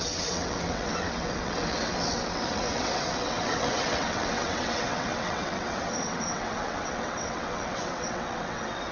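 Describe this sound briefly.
Amtrak Pacific Surfliner bilevel passenger cars rolling past at close range as the train pulls out, with a steady rush of wheels on rail.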